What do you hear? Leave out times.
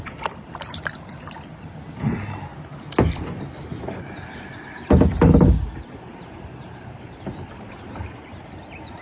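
Kayak paddling on calm water: several paddle strokes dipping and splashing, with a few low thumps.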